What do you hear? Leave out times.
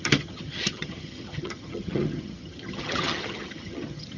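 Water washing against a fishing boat's hull.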